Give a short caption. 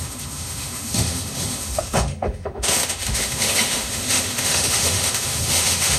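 Kitchen tap running steadily into a stainless steel sink as vegetables are rinsed under the stream, with frequent knocks and rustles of produce and plastic packaging being handled.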